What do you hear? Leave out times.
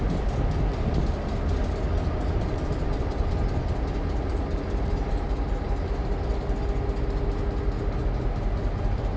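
Diesel engines of a passenger train running: a loud, steady low rumble that does not change.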